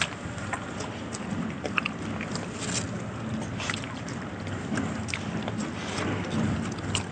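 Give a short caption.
Puppies eating small scraps of food off a concrete floor: faint, irregular crunching, licking and snuffling clicks.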